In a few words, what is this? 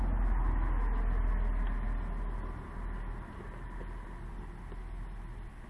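vehicle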